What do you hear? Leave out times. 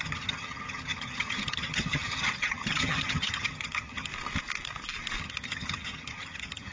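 Mountain bike riding fast down a rough dirt trail: tyres on dirt and a steady rattle of the bike over bumps.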